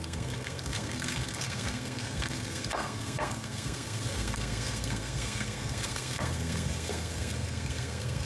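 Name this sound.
frying pan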